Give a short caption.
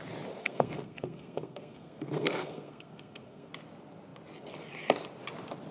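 Wide framer's tape being pulled off its roll and smoothed down across the back of a jigsaw puzzle: faint, scattered peeling and rubbing noises.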